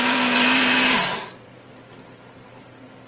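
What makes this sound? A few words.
belt sharpener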